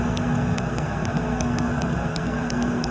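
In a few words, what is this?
radiofrequency machine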